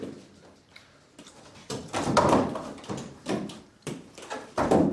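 Knocks and rattles of a capuchin monkey clambering from a hanging rope onto a toy playhouse roof, a few short bumps with the loudest about two seconds in and again near the end.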